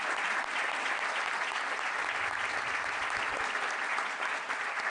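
Audience applauding, a dense steady patter of many hands clapping that starts to fade near the end.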